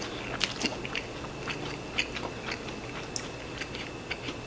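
Close-miked chewing of a mouthful of egg and rice: small irregular mouth clicks and smacks, with a sharper click right at the start.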